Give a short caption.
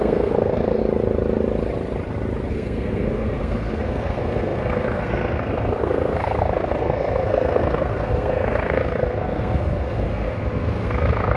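Helicopter flying at a distance.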